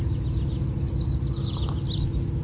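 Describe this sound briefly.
Wind buffeting the microphone as a steady low rumble.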